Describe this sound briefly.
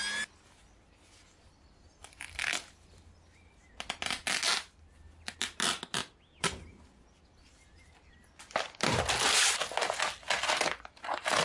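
Rotary tool with a felt polishing bit spinning against the knurled brass knobs of a kerosene stove's control spindles.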